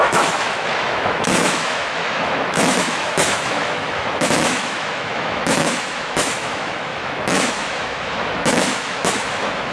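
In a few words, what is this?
fireworks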